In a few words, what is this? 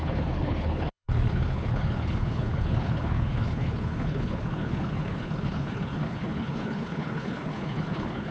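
tractor engine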